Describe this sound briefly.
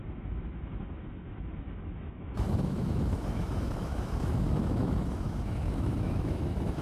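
Honda VFR800 V4 motorcycles cruising at motorway speed.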